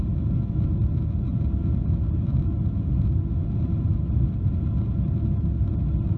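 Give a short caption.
Cabin noise of a Boeing 777-300ER heard beside the wing as it slows on the runway after landing: the GE90 engines and the wheels on the runway make a loud, steady rumble that slowly dies down.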